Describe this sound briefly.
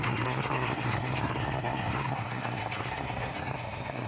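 1977 Honda CB550F's air-cooled inline four-cylinder engine idling steadily through its single silencer while it warms up after a cold start in snow.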